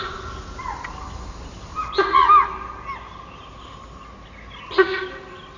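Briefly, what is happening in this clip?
Sambar deer alarm calls.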